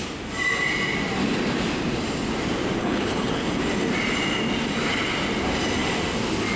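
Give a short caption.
Tokyo Metro Ginza Line 01 series subway train pulling into a station and slowing.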